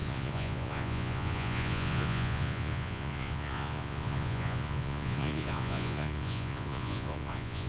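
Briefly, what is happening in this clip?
Street traffic: a motor vehicle engine running steadily nearby, with a constant low hum.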